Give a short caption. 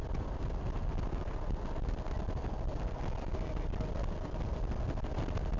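Loud, low rumble of a freight train running.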